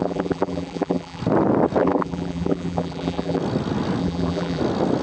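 Wind buffeting the microphone of a camera on a bicycle descending fast down a paved mountain road: a loud, uneven rumble that swells and dips in gusts.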